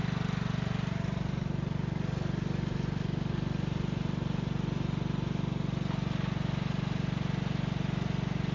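Cub Cadet riding lawn tractor's engine running at a steady speed, heard up close with an even, regular pulse.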